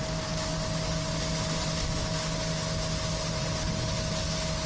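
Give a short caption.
A 2013 John Deere combine harvesting wheat with a MacDon FlexDraper header.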